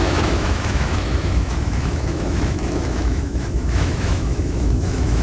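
Steady low rumble with a faint hiss: background noise on the camera microphone, with no distinct event.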